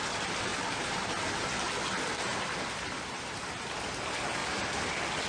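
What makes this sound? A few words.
pouring water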